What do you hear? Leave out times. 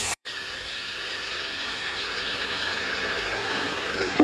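Kitchen faucet running, its stream splashing over a lime and the citrus in a colander.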